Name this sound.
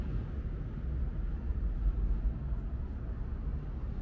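vehicle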